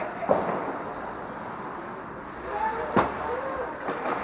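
Ice hockey game noise: a steady hiss of skating and play across the rink, with two sharp clacks of stick and puck, about half a second in and near three and a half seconds in, and faint shouts from players.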